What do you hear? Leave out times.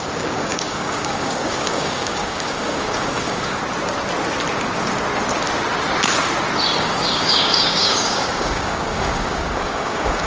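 Wet city street ambience: a steady hiss of traffic on rain-wet asphalt.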